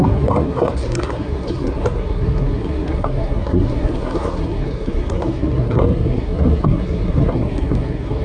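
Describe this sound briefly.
A Native Titan pedal kayak being pushed off into shallow water with a paddle.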